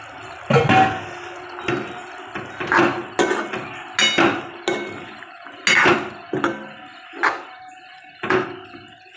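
A spatula stirring vegetables in a metal kadhai, knocking and scraping against the pan a dozen or so times at an irregular pace of about one a second.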